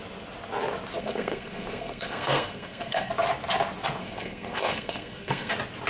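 Product packaging being handled by hand: light rustling with scattered short clicks and taps, the sharpest about two and a half seconds in.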